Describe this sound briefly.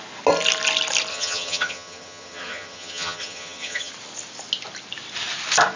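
A kitchen knife chopping red onion on a wooden cutting board.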